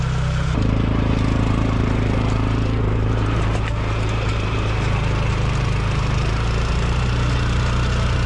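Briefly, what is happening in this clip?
Walk-behind rotary tiller's small engine running steadily under load as its tines churn the soil.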